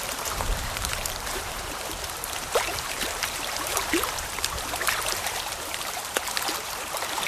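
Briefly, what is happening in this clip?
Light rain falling: a steady hiss dotted with many small drop ticks.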